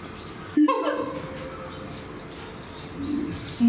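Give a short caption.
Siamangs calling.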